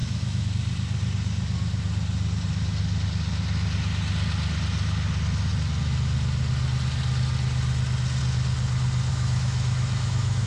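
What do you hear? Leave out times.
Several CSX diesel freight locomotives running as they roll slowly past, a steady low engine rumble that pulses gently.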